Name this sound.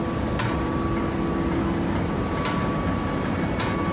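baler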